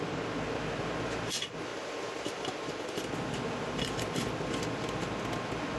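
Steady fan-like hum of a shop with a handful of short, sharp metal clicks and taps from hand tools on the engine block, as a ratchet and socket are worked on a nut welded onto a stripped bolt; the loudest click comes about one and a half seconds in.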